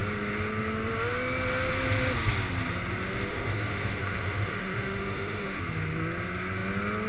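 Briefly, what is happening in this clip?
Snowmobile engine running along a trail.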